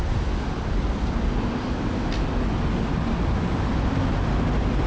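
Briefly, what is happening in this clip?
Road traffic: vehicles driving past.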